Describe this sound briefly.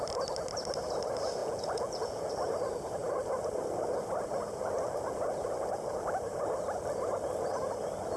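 Moor frogs calling together in a dense, steady chorus: the breeding call of the males gathered in the water.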